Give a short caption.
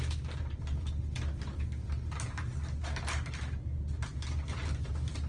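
Paper and plastic wrappers of sterile dressing-change supplies being handled and unfolded by hand: a run of irregular small crinkles and clicks, over a steady low hum.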